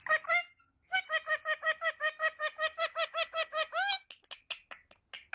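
Indian ringneck parakeet calling in a fast run of short, repeated notes, about six a second, that ends on a rising note. Softer short chirps and clicks follow near the end.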